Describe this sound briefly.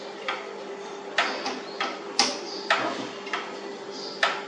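Jolema weight-driven pendulum wall clock ticking.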